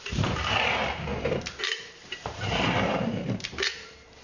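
Caulk gun pushing out the last of a tube of adhesive in wavy beads on a wall. There are three sharp clicks about two seconds apart, and between them long squelching spells as the adhesive is forced out.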